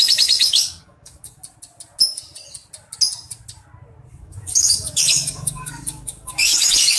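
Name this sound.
lovebird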